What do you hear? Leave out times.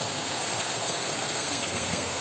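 Heavy rain falling steadily on foliage and surfaces, a constant even hiss.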